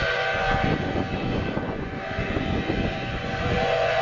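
Steam locomotive whistle blowing long blasts, several notes sounding together as a chord, over a rough low rumble. The whistle cuts off sharply near the end.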